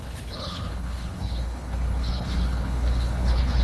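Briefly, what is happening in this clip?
Birds chirping over and over.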